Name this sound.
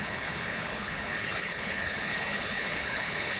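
train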